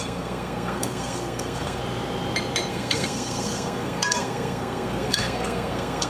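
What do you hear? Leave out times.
A spoon clinking and scraping against a bowl as leftover noodles are stirred and scooped, in light, irregular clinks over a steady background hum.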